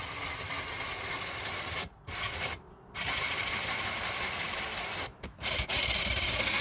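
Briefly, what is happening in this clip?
Hart cordless drill driving a hole saw through an RV's exterior wall: a steady grinding cut that stops briefly a few times.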